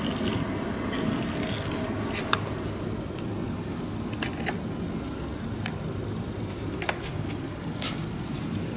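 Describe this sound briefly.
Masking tape being handled on a plastic model car body: lifted with tweezers, stretched and pressed down, giving scattered small clicks and crinkles over a steady low hum.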